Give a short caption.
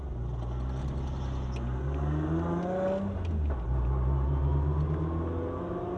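Turbocharged Honda Civic Si's 2.4-litre four-cylinder engine at full throttle, heard from inside the cabin, in a boost test pull.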